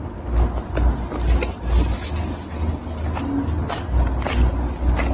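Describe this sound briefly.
Close-miked mouth sounds of a person biting into and chewing roasted chicken wings, with irregular small clicks from the chewing.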